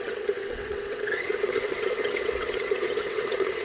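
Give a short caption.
KitchenAid tilt-head stand mixer running steadily at low speed, beating whole eggs in its stainless steel bowl.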